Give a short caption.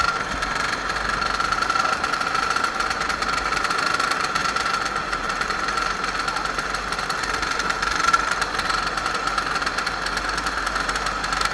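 Moped engine running steadily under way, a constant high-pitched drone over road and wind noise.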